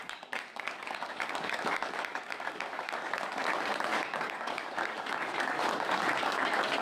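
A small group of people applauding. The clapping starts abruptly as separate claps and within about a second thickens into steady applause.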